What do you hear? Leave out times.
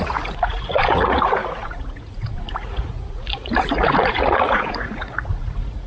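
Kayak paddle strokes.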